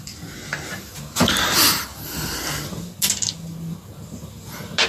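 Plastic parts of a chainsaw being handled during disassembly: a short scraping rustle about one and a half seconds in, then a sharp click a few seconds later and two more clicks near the end.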